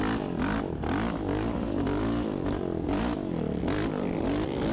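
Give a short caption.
Yamaha Raptor 700R's single-cylinder four-stroke engine, through an aftermarket Monster exhaust, running hard as the quad is ridden: the engine note climbs and drops repeatedly as the throttle is worked and gears change.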